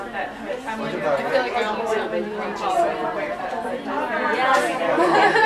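Many people talking at once, overlapping conversations of a crowd in a room, growing a little louder toward the end.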